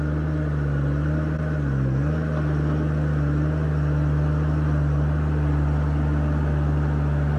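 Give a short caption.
Kubota DF752 gas/propane engine of a Genie rough-terrain scissor lift running steadily while the platform is raised from the control box. Its note shifts several times as the hydraulic functions engage. The hydraulics are working in the cold after the engine warmed up, on fresh 32-weight hydraulic oil.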